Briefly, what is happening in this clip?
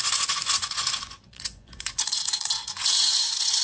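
Small round beads poured from a little plastic bottle into a metal muffin-tin cup.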